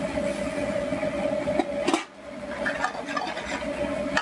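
A wooden spoon stirring scallops and shrimp in a stainless steel sauté pan, with sharp knocks of spoon against pan, the loudest about two seconds in. Under it runs a steady kitchen hum with a constant tone.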